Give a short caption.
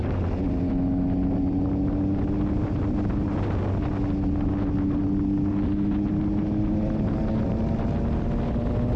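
Yamaha Tracer 9 GT's three-cylinder engine running under way, its note rising slowly and dropping back in steps several times, with wind noise over the microphone.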